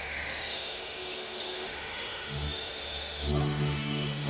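Flex FX3331 24V cordless gear-driven orbital polisher running steadily as it buffs car paint in section passes, with two brief swells in its sound in the second half.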